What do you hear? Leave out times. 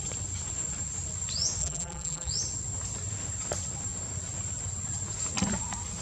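Steady high-pitched insect drone in tropical forest over a low rumble.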